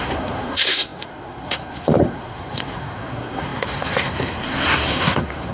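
A strip of masking tape ripped off the roll about half a second in, then paper rustling, a dull thump and light taps as tape is pressed onto a paper template.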